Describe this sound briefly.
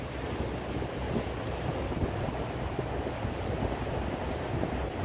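Steady rush of wind and water from a motorboat under way on open water, with wind buffeting the microphone.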